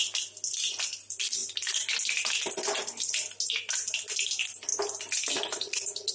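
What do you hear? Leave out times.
Freshly fried potato bhujia crackling and sizzling in a steel mesh strainer as hot oil drains from it into the kadhai, a dense, irregular patter of small crackles, with now and then a light metal clink of the strainer against the pan.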